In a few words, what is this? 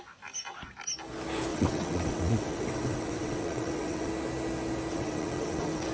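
motor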